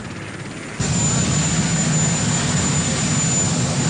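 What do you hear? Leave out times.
Marine One, a Sikorsky VH-3D Sea King, running on the ground: steady turbine and rotor noise with a thin high turbine whine over a low drone.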